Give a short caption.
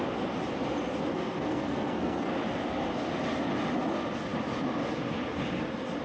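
Running noise inside a JR East E231 series 800 commuter train travelling through a subway tunnel: a loud, steady rumble of wheels on rail.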